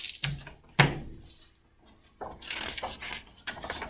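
A large hardcover picture book being handled: a sharp knock about a second in as it comes down on the wooden table, then paper rustling as a page is turned.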